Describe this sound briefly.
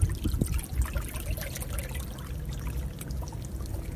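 Seawater washing and trickling through a narrow rocky tidal channel over a steady low rumble.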